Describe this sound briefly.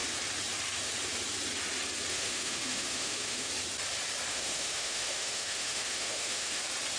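Steady hiss of a water jet from a hose spraying onto a cow's back and splashing off its hide onto the wet floor.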